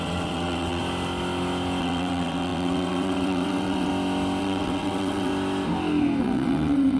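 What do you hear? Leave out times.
2002 Mustang GT's naturally aspirated 4.6 L two-valve V8 running on a chassis dynamometer.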